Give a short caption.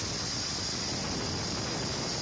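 Laser cutting machine's cutting head cutting 3 mm brass sheet: a loud, steady hiss of assist gas jetting from the nozzle.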